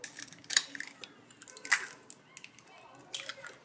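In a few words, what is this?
egg cracking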